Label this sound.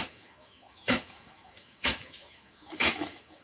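tool strikes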